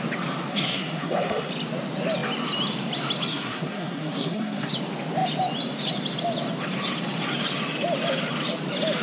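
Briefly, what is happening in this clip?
Wild birds calling in a park.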